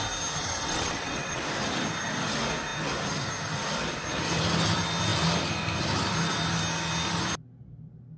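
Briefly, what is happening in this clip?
Cordless stick vacuum cleaner running as it is pushed over a hard floor: a steady rushing hiss with a thin high whine.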